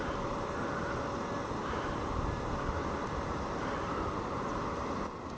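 Shallow mountain river rushing over boulders and stones: a steady, even whitewater rush. A little over four and a half seconds in it drops suddenly to a somewhat quieter level.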